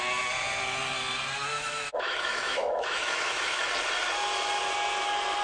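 A 1:14 RC dump truck's electric drive whines as it drives by, its pitch wavering with speed. About halfway through, a 1:14 RC excavator's hydraulic pump starts up with a steady whine as the boom lifts.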